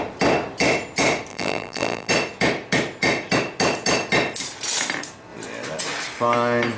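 Hand hammer striking a red-hot split railroad spike on the horn of an anvil: about a dozen steady blows, roughly two and a half a second, each with a bright metallic ring. The blows stop about four seconds in.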